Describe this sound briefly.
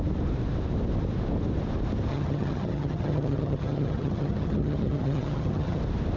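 A car driving in heavy rain: a loud, steady rush of wet-road tyre noise, wind and engine.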